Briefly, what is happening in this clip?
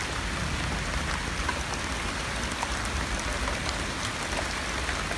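Rain falling in a thunderstorm.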